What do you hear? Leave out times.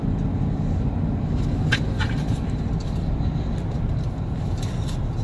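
Inside the cabin of a 2018 GMC Sierra 1500 with the 6.2-litre V8, cruising steadily at about 1,500 rpm while towing an 8,000 lb travel trailer. There is a low, steady hum of engine and road noise, quiet in the cabin, with a few faint clicks.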